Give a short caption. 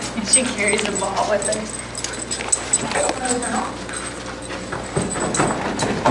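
Siberian huskies vocalizing, with indistinct voices in the room.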